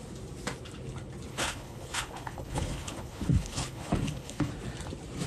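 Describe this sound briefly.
Rummaging and handling objects at a desk: irregular light knocks, clicks and rustling.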